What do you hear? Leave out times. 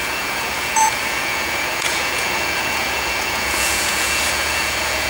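Two Class 57 diesel locomotives approaching, their two-stroke EMD engines making a steady drone that slowly grows louder.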